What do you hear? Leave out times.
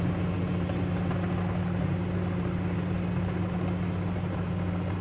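Heavy diesel engines of a Kobelco hydraulic excavator and a crawler bulldozer running steadily close by, with a Hino 500 dump truck's engine among them.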